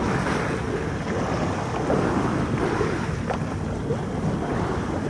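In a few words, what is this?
fireworks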